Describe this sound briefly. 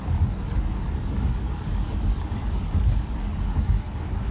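Steady road noise inside a moving car: a low rumble of engine and tyres on wet pavement, with a faint hiss above it.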